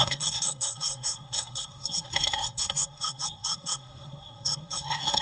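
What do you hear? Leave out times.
Great tit at a nest box: runs of rapid, sharp clicking and scratching in bursts, over a steady low hum.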